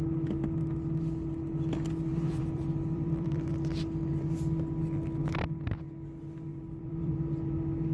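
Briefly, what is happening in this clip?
Steady droning hum of a jet airliner on the ground, heard inside the cabin, with one strong even tone over a low rumble.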